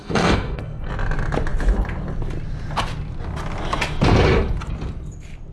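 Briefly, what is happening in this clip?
Old wooden lattice door being opened and shut.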